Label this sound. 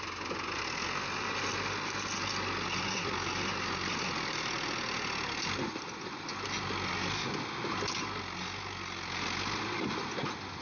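tractor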